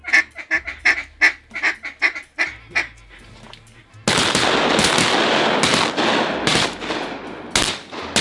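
A rapid run of loud duck quacks, about three a second. From about halfway, a volley of about six shotgun blasts, their echoes blending into one long noise that slowly fades.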